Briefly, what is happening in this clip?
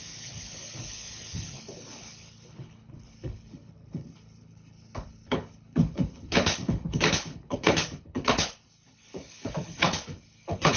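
Wooden knocks and clatters of boards being handled and fitted against a pine door frame.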